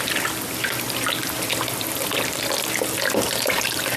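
Wooden spoon stirring flour in a stainless steel mixing bowl, with soft scattered clicks and taps of spoon and saucepan against the bowl as melted butter is poured in.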